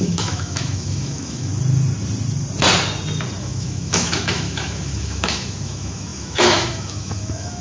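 Knocks and thumps on a wooden cabinet door as a cat leaps and paws at it, with the two loudest knocks about two and a half seconds in and about six seconds in, and lighter taps between.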